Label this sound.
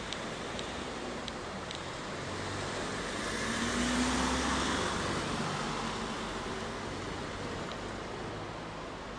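passing vehicle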